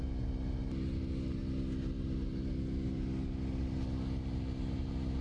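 Car driving, heard from inside the cabin: a steady engine hum over low road rumble.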